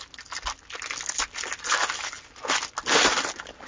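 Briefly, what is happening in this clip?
Foil wrapper of a jumbo baseball-card pack being torn open and crumpled by hand.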